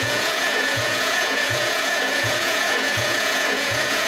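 Continental flathead four-cylinder engine being cranked over by its starter with the spark plugs out for a compression test. The starter whine is steady, with a low pulse about every three-quarters of a second as the tested cylinder compresses against the gauge. This cylinder builds only about 65–67 PSI, a low compression reading.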